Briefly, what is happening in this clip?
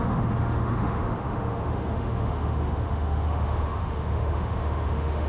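Road traffic: vehicles running past.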